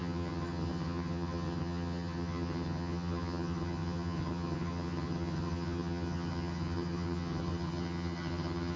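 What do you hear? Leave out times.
JR Freight EH500 electric locomotive moving very slowly at the head of a container train, with a loud steady hum and rumble.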